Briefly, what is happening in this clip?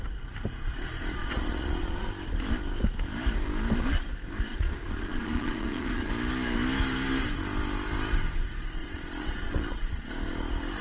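Dirt bike engine under hard riding on a rough trail, its pitch rising and falling as the throttle is worked. Knocks and rattles from the ground and bike run through it.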